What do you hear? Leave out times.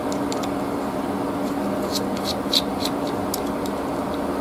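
Scattered small metallic clicks and light scrapes of a precision screwdriver turning the screws of a folding knife's handle and handling its parts. Under them runs a steady low hum.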